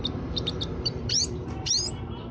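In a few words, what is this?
finch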